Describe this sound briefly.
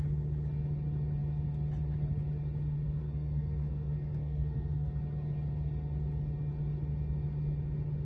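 Cabin noise of an MD-90 taxiing at low power: its rear-mounted IAE V2500 engines make a steady drone, a strong low hum over a rumble, with no change in power.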